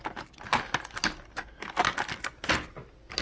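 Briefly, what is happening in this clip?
Clear plastic blister trays and hard plastic model-kit parts being handled.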